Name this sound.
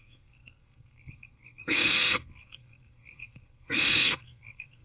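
barn owl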